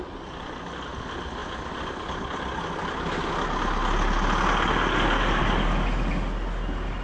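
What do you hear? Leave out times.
A motor vehicle drives past.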